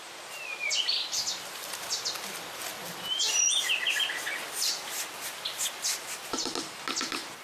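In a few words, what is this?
stone hammering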